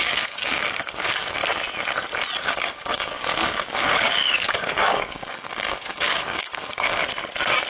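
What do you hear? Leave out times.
Garage work sped up about thirty times: a fast, high-pitched jumble of tool and metal-part clinks and scrapes, with short chirpy squeaks from sped-up sounds.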